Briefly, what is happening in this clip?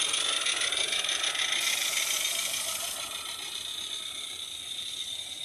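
Small live-steam garden locomotive (a Roundhouse Sammy fitted with a chuffer) chuffing and hissing as it runs, with the rattle of its running gear.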